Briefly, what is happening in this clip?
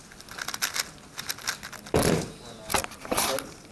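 3x3 speedcube being turned fast, a quick run of light plastic clicks.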